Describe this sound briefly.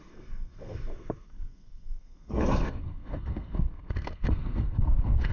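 Spinning reel being cranked on a slow retrieve.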